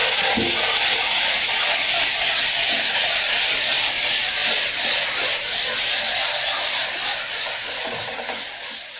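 A board eraser rubbing out writing on a lecture board in quick back-and-forth strokes, a dry hiss that grows fainter and stops near the end.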